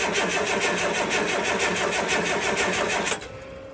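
Starter cranking a cold diesel truck engine, a loud, fast rhythmic churning that stops about three and a half seconds in without the engine catching. A single steady tone follows.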